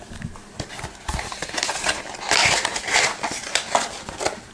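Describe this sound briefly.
Trading card packs and a cardboard box being handled: rustling, crinkling wrappers and light knocks as the packs are taken out and stacked.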